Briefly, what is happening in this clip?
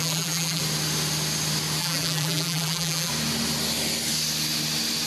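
Cabin noise of a Piper Seminole in cruise: its two four-cylinder piston engines and propellers drone steadily over a rush of airflow.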